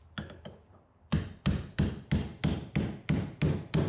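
Hammer striking a steel driveshaft yoke to drive a U-joint bearing cap into its seat: two light taps, then a steady run of about ten hard, ringing blows, roughly three a second.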